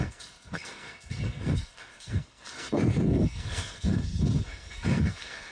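A man breathing hard after exertion, with short, uneven huffs and exhalations close to the microphone about every second.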